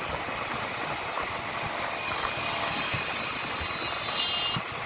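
Wind and road noise from riding a motor scooter on a highway, a steady rush that swells for a moment about two and a half seconds in and thins out near the end.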